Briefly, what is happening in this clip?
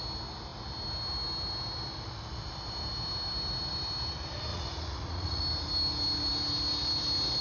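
Align T-Rex 450 electric RC helicopter in flight, its brushless motor and rotors giving a steady high-pitched whine.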